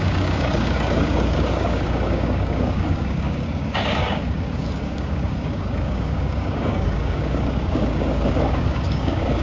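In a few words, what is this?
tractor engine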